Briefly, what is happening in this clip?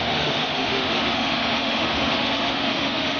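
Light helicopters flying a formation display overhead: a steady engine and rotor drone under a broad, even hiss.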